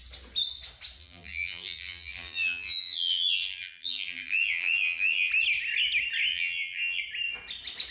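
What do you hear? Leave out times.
Caged wambi mini songbird singing a long, varied run of rapid high trills and chirps, with only brief pauses.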